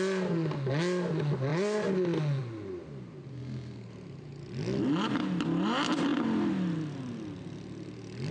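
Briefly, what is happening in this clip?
Supercar engines revved hard from idle in sharp, repeated blips that rise and fall quickly, with steady idling between the bursts. First an Audi R8 V10 Plus's V10, later a Ferrari 360 Spider's V8.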